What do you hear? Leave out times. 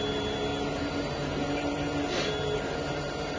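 3D printers running: a steady fan hum, with the stepper motors' tones starting and stopping at a few different pitches as the print heads move.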